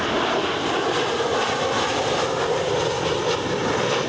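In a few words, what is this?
jet airliner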